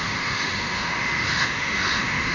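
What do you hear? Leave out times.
Xiaomi Enchen Hummingbird cordless electric hair clipper running with a steady buzz.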